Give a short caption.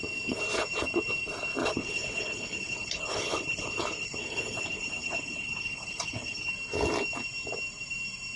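Close-up eating sounds: slurping and chewing of noodles and rice eaten by hand.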